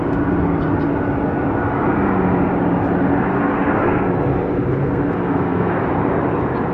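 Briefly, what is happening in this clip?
Airbus A330-300 airliner on final approach with its landing gear down, its jet engines giving a continuous rumble that grows gradually louder as it comes closer.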